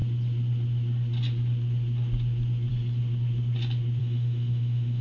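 Steady low electrical hum in the recording, with two faint short clicks about a second and a half and almost four seconds in.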